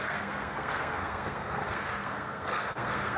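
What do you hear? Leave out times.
Ice hockey game sounds: skates scraping on the ice and sticks and puck clacking, with several sharp knocks of puck or players against the boards over a steady rink hum.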